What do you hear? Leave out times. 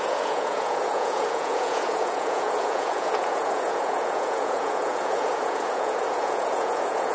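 Crickets chirring at night: a continuous high-pitched, rapidly pulsing trill.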